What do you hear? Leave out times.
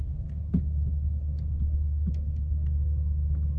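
A steady low rumble of wind buffeting the camera microphone, with a few light clicks and taps scattered through it.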